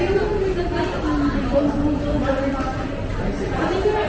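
People talking and chattering as they walk past, over a low background hum of a busy walkway.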